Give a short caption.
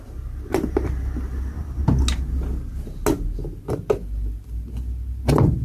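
Steel end-cutting pincers gripping and levering old nails out of a leather shoe's heel seat: a long run of sharp, irregular clicks and knocks.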